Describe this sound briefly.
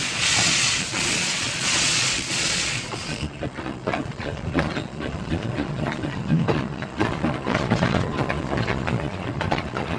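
Narrow-gauge Bagnall steam locomotive pulling away, heard from its footplate. A loud steam hiss comes with regular exhaust chuffs.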